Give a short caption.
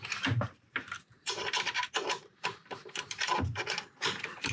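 Hand ratchet clicking in quick runs of strokes with short pauses between them, mixed with metal scraping.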